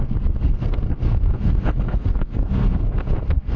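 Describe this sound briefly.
Wind buffeting the microphone: a dense, gusty low rumble with rapid flutter.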